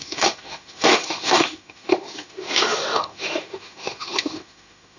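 Cardboard shipping box being torn open by hand: a few sharp rips in the first couple of seconds, then softer rustling of cardboard and packing that stops about a second before the end.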